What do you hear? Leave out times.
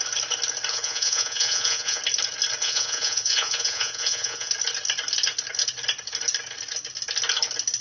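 Potassium permanganate reacting in a beaker of ethanol layered over concentrated sulfuric acid: a dense crackle of many tiny pops and fizzing as manganese heptoxide forms and sets off small explosions in the ethanol.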